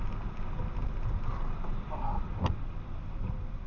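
Steady low rumble of a car's engine and tyres on a wet, slushy road, heard from inside the cabin. A single sharp click comes near the end.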